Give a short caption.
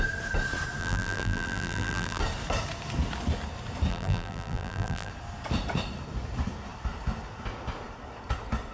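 JR local electric train pulling out and moving away.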